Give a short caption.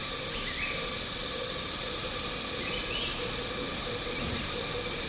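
Steady high-pitched drone of insects in dry forest.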